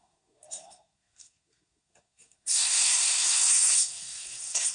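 Batter of wheat flour, gram flour and semolina poured onto a hot oiled tawa, sizzling: a sudden loud hiss starts about two and a half seconds in, then after about a second and a half drops to a steady, quieter sizzle. A short click near the end.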